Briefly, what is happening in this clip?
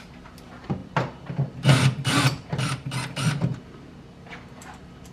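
Cordless power driver driving screws into the Tesla Model Y frunk, running in short bursts in two clusters.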